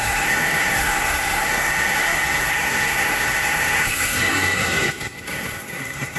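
Maruyama 26cc brush cutter engine revved up to full throttle, held at a steady high pitch for about four seconds, then throttled back so it falls to idle.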